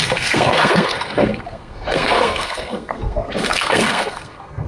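A released snapper splashing at the water's surface as it kicks away, in a few separate splashes about two seconds apart.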